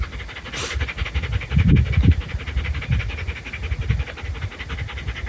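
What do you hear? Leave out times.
A German Shepherd dog panting quickly and steadily, with its tongue out. A few low thumps come and go.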